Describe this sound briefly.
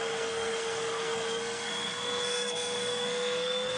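Vacuum cleaner running steadily with a high whine, its hose drawing air through a Lego vacuum engine with a 4x4 piston and four valves.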